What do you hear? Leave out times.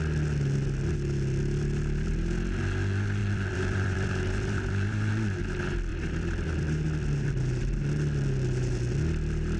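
Dirt bike engine running under load along a trail, its pitch climbing and dropping again and again as the bike speeds up and slows.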